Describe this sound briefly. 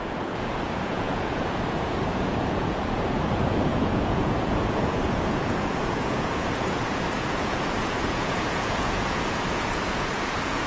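Ocean surf breaking and washing up the beach, a steady rush of noise that swells and ebbs slowly.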